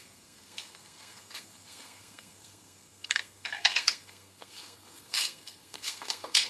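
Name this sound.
packaging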